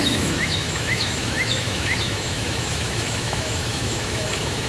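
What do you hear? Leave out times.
Miniature schnauzer puppies play-fighting.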